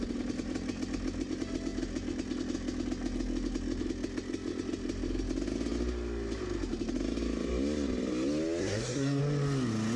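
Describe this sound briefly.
Dirt bike engine running steadily at low revs while riding over rock and shallow water.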